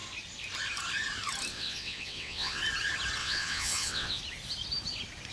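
Birds singing with many short chirps and whistles, over the clicking and whirring of a spinning reel being wound in while a heavy fish is played on a feeder rod.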